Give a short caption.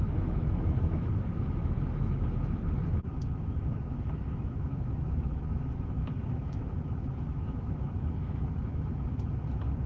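Steady low rumble inside a pickup cab, with a few faint clicks as the plastic shift knob is twisted back onto the shifter.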